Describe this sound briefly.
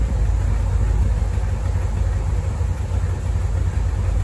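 1973 Corvette V8 idling.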